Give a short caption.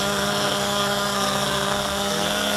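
DJI Phantom 2 quadcopter's electric motors and propellers whining steadily in flight, heard close up through the camera mounted on the drone.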